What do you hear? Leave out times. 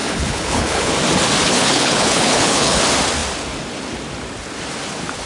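Lake waves breaking and washing onto a sandy shore, rising and falling in several swells.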